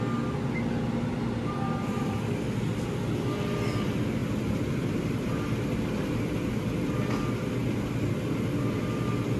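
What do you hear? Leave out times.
Epilog Fusion laser engraver running an engraving job.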